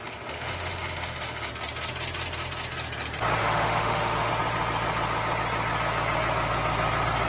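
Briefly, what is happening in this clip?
Caterpillar 3208 V8 marine diesel running just after start-up, freshly rebuilt and with air bled from its fuel lines.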